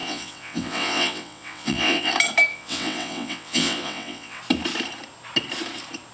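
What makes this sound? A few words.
rolling pin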